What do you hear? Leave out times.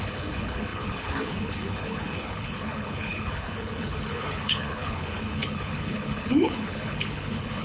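Insects chirring in a steady, unbroken high-pitched trill, with a few faint sharp clicks as the hard, scaly skin of a snake fruit is peeled by hand.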